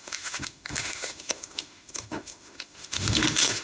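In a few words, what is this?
foil wrapper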